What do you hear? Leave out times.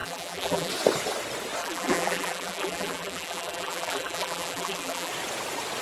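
River water flowing steadily over rocks.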